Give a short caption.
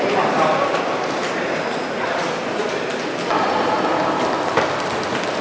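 Indistinct chatter of many people talking at once in a large hall.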